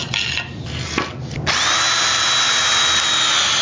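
Cordless drill driving a screw into wooden boards: a few short bursts on the trigger, then one steady run of about two seconds that stops sharply near the end.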